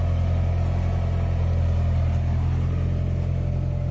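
Yanmar combine harvester's diesel engine running steadily, heard close up beside the machine.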